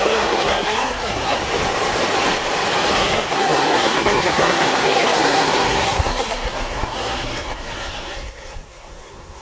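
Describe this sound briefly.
Freight train passing: an electric locomotive hauling a long string of open wagons loaded with coiled wire rod, the wheels running along the rails.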